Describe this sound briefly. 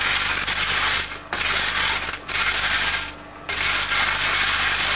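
Broken glass shards clattering and clinking continuously as they are scraped and tipped out.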